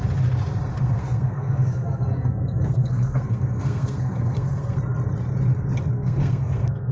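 A car's engine and tyre noise, heard from inside the cabin while driving: a steady low drone.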